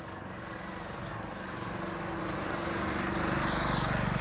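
A motor vehicle's engine approaching and passing, growing steadily louder to a peak about four seconds in, then starting to fade.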